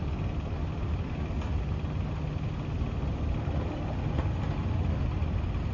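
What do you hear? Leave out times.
Steady low mechanical rumble and hum.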